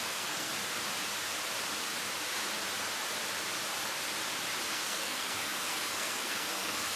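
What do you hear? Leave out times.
Steady rushing hiss of water running through a limestone cave, even and unbroken.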